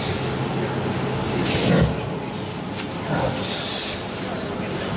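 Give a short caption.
Automatic pulp-moulding egg tray forming machine running in a steady cycle.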